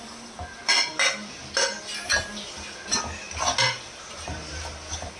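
A steel spoon clinking and knocking against a metal kadai while spice powders are stirred into garlic cooking in oil: a string of sharp, irregular clinks starting about half a second in.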